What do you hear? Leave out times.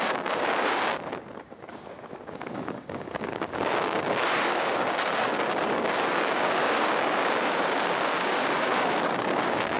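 Wind rushing over the microphone from a car moving at road speed, with the camera at an open window.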